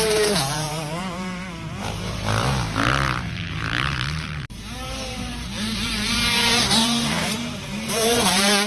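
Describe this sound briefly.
Motocross bikes revving hard on the track, their engine notes climbing and dropping over and over with throttle and gear changes as bikes pass one after another.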